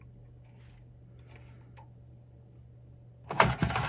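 Metal server parts being handled: a near-quiet stretch with a few faint ticks, then, about three and a half seconds in, a burst of sharp clattering and clicks as the hot-swap power supply module meets the steel chassis.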